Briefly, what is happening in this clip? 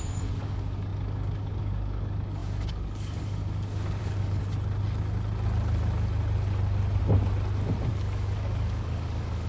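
Low, steady rumble of a car engine running, heard from inside the car.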